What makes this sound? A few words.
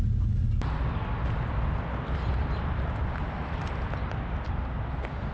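outdoor ambience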